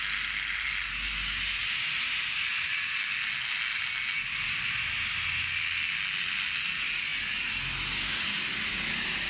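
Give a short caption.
Handheld angle grinder cutting steel with an abrasive disc, running steadily with a high, even hiss.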